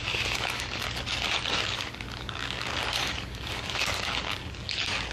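Paper burger wrapper crinkling and rustling as it is folded back from a cheeseburger held in both hands, with irregular small crackles and a few sharper ones about three and a half and four and a half seconds in.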